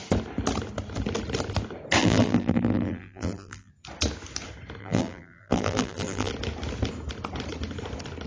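Clicks, taps and knocks of hands working on a plastic contactor: a jumper wire pushed into its terminals and a screwdriver tightening a terminal screw. The loudest knocks come about one and a half seconds in.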